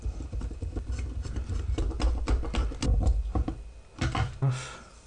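Light plastic clicks and taps from a power-pole distribution board being handled and pressed into its small plastic case, irregular and close.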